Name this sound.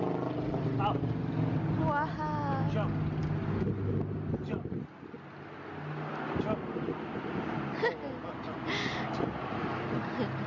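car engine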